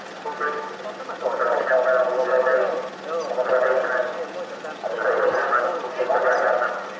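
Indistinct speech, thin and muffled with nothing above the mid range, over a steady low hum.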